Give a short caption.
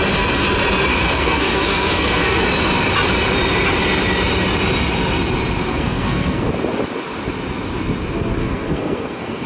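Freight train of open-top gondola and hopper cars rolling past, steel wheels rumbling on the rails with a thin steady squeal.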